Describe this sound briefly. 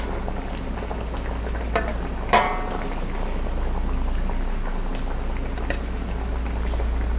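Thick coconut-milk chili gravy bubbling steadily at the boil in a wok, with a few sharp clicks of metal tongs against the wok and plate.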